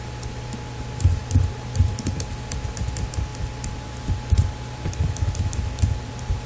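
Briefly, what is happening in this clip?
Computer keyboard typing: irregular keystrokes in short runs, over a steady low electrical hum.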